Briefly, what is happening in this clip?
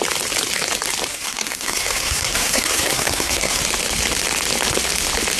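Steady rain falling.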